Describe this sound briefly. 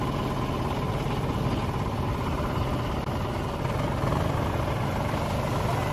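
An engine running steadily, with water gushing from a hose into a plastic sprayer tank.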